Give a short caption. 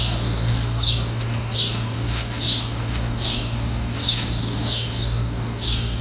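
A bird calling.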